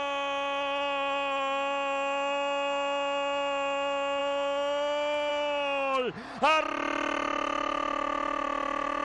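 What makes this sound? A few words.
commentator's voice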